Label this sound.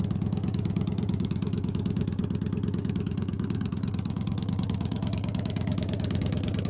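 motorcycle engine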